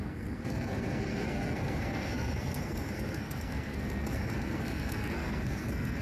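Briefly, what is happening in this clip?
Wind buffeting the microphone.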